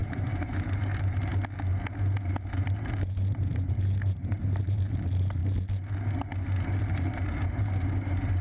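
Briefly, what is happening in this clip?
Steady, loud rumble of wind and road vibration on the microphone of a seat-post-mounted GoPro Hero 2 while a bicycle rides along a road.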